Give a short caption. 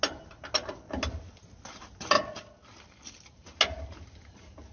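Hand ratchet clicking in repeated short runs as it is swung back and forth on the top mounting bolt of a semi truck's front shock absorber, loosening the bolt while a wrench holds the nut.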